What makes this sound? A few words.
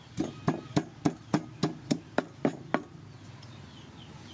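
wooden knocking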